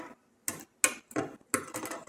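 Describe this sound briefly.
Irregular sharp clicks and short scraping rustles of small hand tools on a circuit board, the kind made when soldered component leads are trimmed with cutters and the board is handled.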